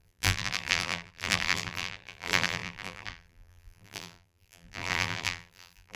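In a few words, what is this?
plastic track pieces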